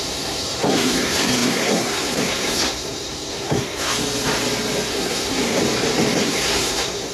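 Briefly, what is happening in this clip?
Henry canister vacuum cleaner running with a steady hiss and faint hum as its hose and wand suck up hair and dust, with louder rushes now and then and scattered knocks of the wand against the tile floor.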